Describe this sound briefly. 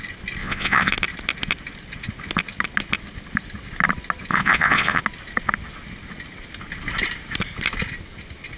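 Trotter pulling a sulky at a trot on a gravel road.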